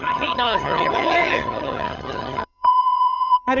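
Teenage voices chattering, then the sound cuts out and a loud, steady censor bleep plays for under a second before the sound cuts out again.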